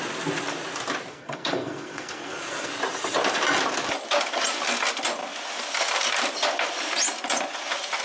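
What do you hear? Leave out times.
Lumps of charcoal crunching and cracking as the steel blade of a homemade charcoal grinder cuts them, with broken pieces rattling over a steel plate bed.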